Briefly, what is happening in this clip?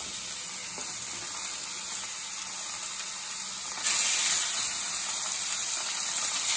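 Raw seasoned chicken breasts sizzling in hot oil in a grill pan.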